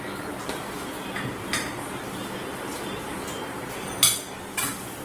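Tableware clinking at a meal: a handful of sharp clinks of serving spoons and dishes against plates and bowls, the loudest about four seconds in, over a steady low hum.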